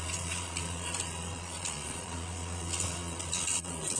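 Small scattered clicks and ticks of metal robot-kit parts being handled and fastened: a screw and lock nut being worked on an aluminium Makeblock beam with a screwdriver, with a short run of clicks near the end. A faint steady hum lies underneath.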